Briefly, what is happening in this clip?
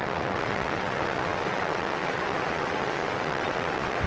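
Mountain river rushing as a steady, unbroken wash of water noise. Now and then low bumps of wind hit the microphone.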